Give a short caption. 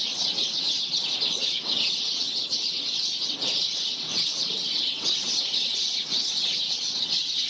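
Dense, continuous chirping of many birds, with scattered rustles and knocks close to the microphone.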